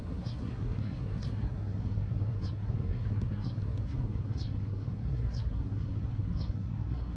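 A bird repeats short, high, falling chirps about once a second over a steady low mechanical hum.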